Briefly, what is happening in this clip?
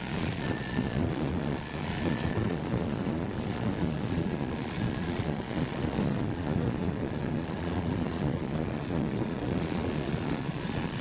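Tractor diesel engine running steadily, with a constant mechanical drone.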